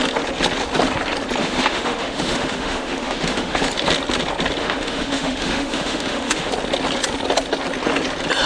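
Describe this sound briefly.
Bicycle rolling over a rough trail: tyre noise with many small clatters and rattles, over a steady hum.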